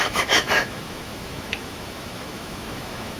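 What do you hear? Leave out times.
A young baby's soft breathy vocal sounds.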